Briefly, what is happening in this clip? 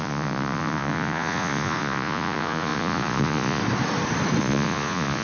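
Steady road traffic and vehicle engine noise with a low hum.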